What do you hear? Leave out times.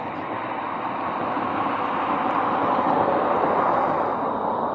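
A car passing on the road.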